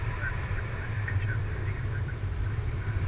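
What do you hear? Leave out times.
Steady wind buffeting the microphone of a camera carried on a paraglider in flight: a constant low rumble with a fainter hiss above it.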